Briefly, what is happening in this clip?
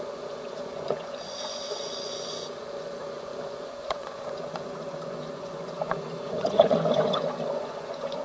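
A scuba diver breathing through an open-circuit regulator underwater: a hiss on each inhale.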